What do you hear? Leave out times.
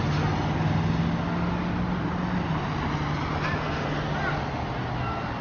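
Road traffic noise on a city street.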